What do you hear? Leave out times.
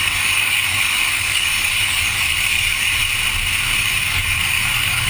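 Honda Civic on a track lap: the engine runs under steady wind and road noise.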